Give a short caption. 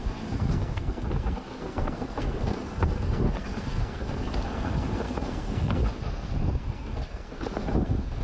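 Wind buffeting a camera microphone during a mountain-bike descent, a dense, steady rush with frequent short knocks and rattles from the bike and tyres on the rough trail.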